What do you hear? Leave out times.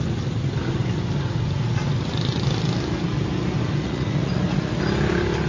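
Steady low rumble of road traffic, with vehicle engines running.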